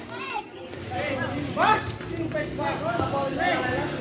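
Children's voices while they play: many short, faint calls and shouts that rise and fall in pitch, overlapping through the whole stretch.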